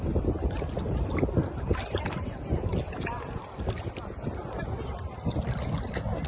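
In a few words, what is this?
wind and water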